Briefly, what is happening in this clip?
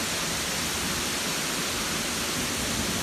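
High-pressure water spray from a D&S Super 5000 car wash blasting over a car: a loud, steady hiss over a faint low hum.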